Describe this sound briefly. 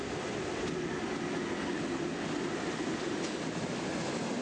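A train headed by a VL10U electric locomotive passing close at speed.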